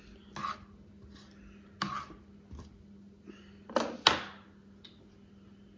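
A plastic spatula knocking and scraping against a frying pan while stirring vegetables: about eight sharp strokes, irregularly spaced, that stop about five seconds in, over a low steady hum.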